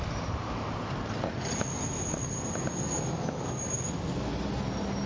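Cummins ISL9 diesel engine of a 2011 NABI 40-SFW transit bus running, heard from inside the bus as a steady rumble, with a few thin high whines above it.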